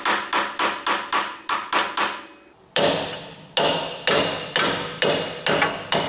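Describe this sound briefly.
Hammer blows on a large socket used as a driver, punching a new kingpin bearing race into the steel swivel hub of a Nissan GU Patrol front axle.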